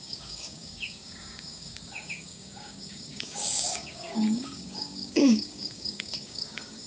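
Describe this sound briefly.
Crickets chirping in a steady, rapidly pulsing high trill, with scattered small chirps.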